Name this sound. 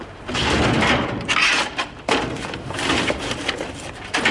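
filing cabinet drawer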